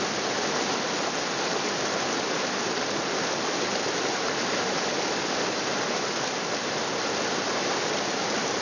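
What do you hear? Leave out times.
Small waterfall: white water cascading over boulders in a mountain stream, a steady, even rush with no breaks.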